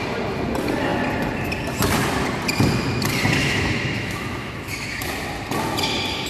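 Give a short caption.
Badminton doubles rally.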